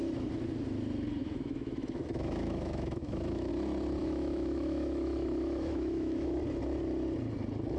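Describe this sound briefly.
Yamaha Raptor 700 ATV's single-cylinder four-stroke engine running under throttle while riding over dirt desert tracks.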